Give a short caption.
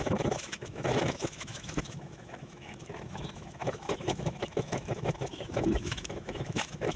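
Felt-tip markers and a pen scratching and tapping on paper in uneven strokes, with small clicks.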